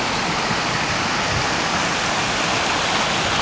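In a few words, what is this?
stream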